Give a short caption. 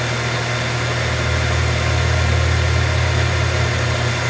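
Manual lathe running with a steady motor and spindle hum while the tool turns a half-inch aluminium part.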